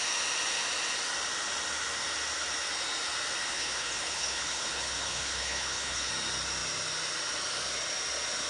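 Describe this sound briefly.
Handheld hair dryer blowing steadily, a loud rushing of air with a faint high whine, heating leather to make it pliable.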